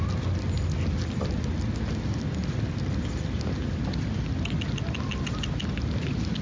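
Kittens eating from a plate of shredded food: faint, quick smacking and chewing clicks, with a run of them about four and a half seconds in.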